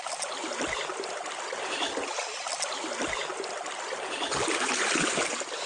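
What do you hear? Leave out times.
Mountain river water running and trickling close by, steady throughout.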